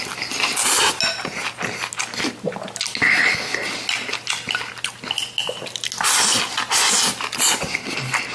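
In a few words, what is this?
chewing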